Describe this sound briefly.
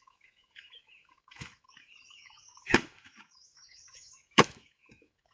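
Axe blows chopping into a log for firewood.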